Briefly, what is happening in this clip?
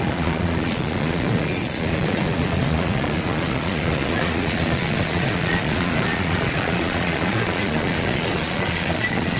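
A freight train of rail tank cars passing close by at speed: a steady, loud rolling noise of steel wheels on the rails.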